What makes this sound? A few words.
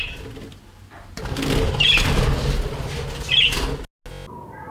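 budgerigar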